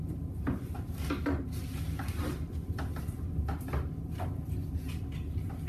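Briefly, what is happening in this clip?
A boning knife working through a bone-in ham, hitting bone: irregular clicks and knocks over a steady low hum.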